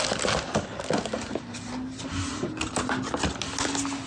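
Rustling and crinkling of small gift items and their packaging handled by hand, with several sharp clicks and taps.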